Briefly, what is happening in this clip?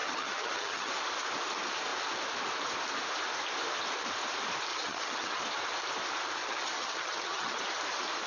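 Heavy rain falling steadily onto a flooded yard, the drops splashing into standing water. It makes a continuous, even hiss of rain with fine pattering throughout.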